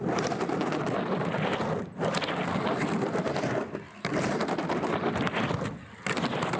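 Skateboard wheels rolling on a plywood halfpipe: a loud, steady rumble that breaks off briefly about every two seconds as the board turns on each wall.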